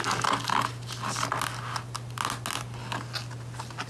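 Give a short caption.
A child's hands working the fastening tabs of a touch-and-feel nappy flap in a children's board book. The tabs are pulled and pressed down, giving faint, irregular scratchy rips and rustles.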